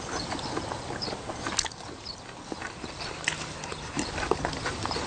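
Several people chewing jokbal (braised pigs' feet), with scattered sharp clicks of chopsticks against dishes.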